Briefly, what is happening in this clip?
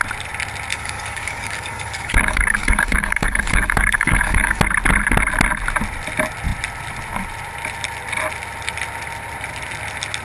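Underwater sound picked up through a camera housing while spearfishing.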